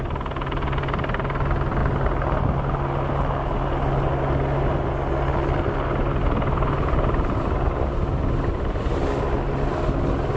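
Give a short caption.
The Big Chute marine railway's carriage being hauled up its rails out of the water with a boat aboard: a steady mechanical rumble with a low hum.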